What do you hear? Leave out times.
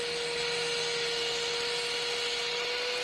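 Hand-held rotary grinder running at full speed, grinding the cut-out edges of a Honda H22 intake manifold while it is ported for airflow. It gives a steady whine whose pitch wavers slightly as the tool is pressed into the work.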